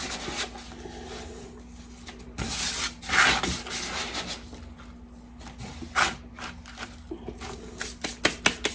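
Gloved hands sweeping and scraping dry powdered soap-tablet mix across the top of a tablet mold to pack it in flush: a soft gritty rustling, with louder swishes about three seconds in and a quick run of light taps and clicks near the end.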